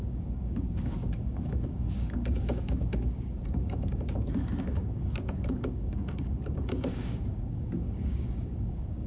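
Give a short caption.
Irregular clicks of typing on a computer keyboard over a steady low hum of room noise.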